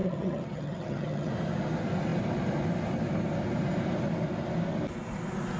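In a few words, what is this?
machine hum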